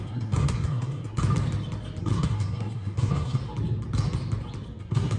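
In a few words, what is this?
thumps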